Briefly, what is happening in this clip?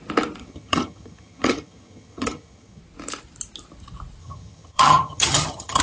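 A lump of Turkestan clay being bitten and chewed.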